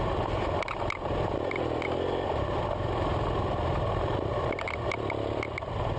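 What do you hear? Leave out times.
BMW F800GS parallel-twin engine running while riding over rough dirt, its pitch rising and falling with the throttle, under heavy wind rush, with scattered knocks and rattles from bumps.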